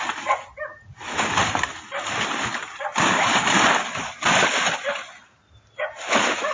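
Dry banana leaves rustling and crackling in several separate bursts as they are pulled and broken off a felled banana plant, some bursts starting with a sharp snap.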